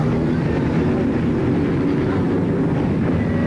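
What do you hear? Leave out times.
A pack of mini stock race cars running together around the oval at pace-lap speed, their engines blending into one steady sound.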